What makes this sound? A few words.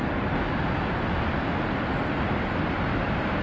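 waterfall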